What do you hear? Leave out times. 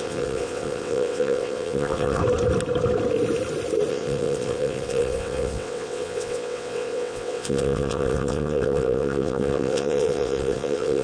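Underwater sound of a scuba diver's breathing.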